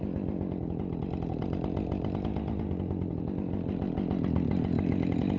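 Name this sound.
chainsaw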